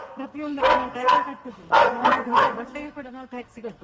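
A woman talking while a dog barks several times in the first three seconds.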